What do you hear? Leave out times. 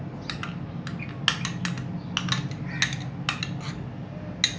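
Irregular sharp clicks and knocks of ice being tipped into a plastic insulated tub.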